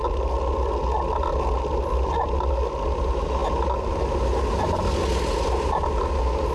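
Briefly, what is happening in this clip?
Wind rumbling on the microphone of a camera on a moving bicycle.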